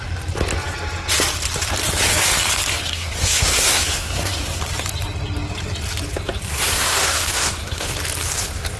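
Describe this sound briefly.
Traxxas TRX4 RC crawler working over weathered wood and dry leaves: irregular crunching and scraping of its tyres, with a faint motor whine now and then.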